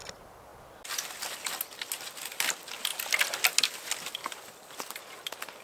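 Irregular rustling and crackling, a quick uneven run of small sharp clicks that starts abruptly about a second in.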